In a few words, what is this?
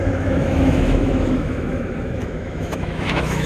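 wind noise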